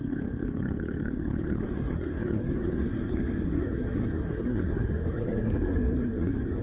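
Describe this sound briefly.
Motorcycle engine running on the move, with a dense low rumble of wind and road noise.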